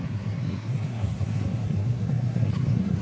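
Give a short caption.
Steady low rumble of a motor vehicle, without change.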